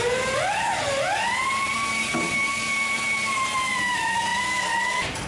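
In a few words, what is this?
power tool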